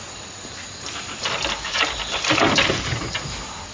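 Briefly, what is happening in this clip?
Steady high-pitched buzzing of rainforest insects.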